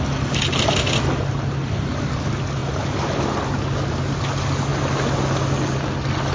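Steady wind noise on the microphone over a constant low hum, with a few faint clicks about a second in.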